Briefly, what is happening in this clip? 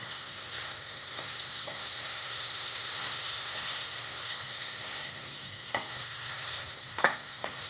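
Sliced okra sizzling as it fries in a metal kadai, stirred with a wooden spoon that scrapes and now and then knocks against the pan.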